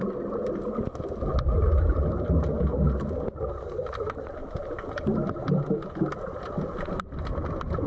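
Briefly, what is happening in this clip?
Muffled underwater noise heard through a submerged camera: continuous low rumbling and gurgling of moving water and bubbles, with small clicks throughout.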